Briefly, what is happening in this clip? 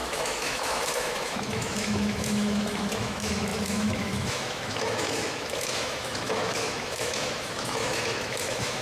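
Wooden kinetic-sculpture mechanisms clattering with dense, irregular clicks, taps and knocks of wooden parts and strings.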